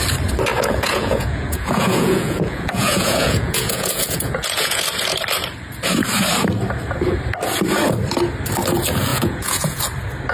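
Hands packing small nail supplies into wooden drawers: alcohol prep pad packets rustling, and plastic tools and nail files tapping and scraping against the wood. It comes as an irregular run of short clicks, taps and rubs.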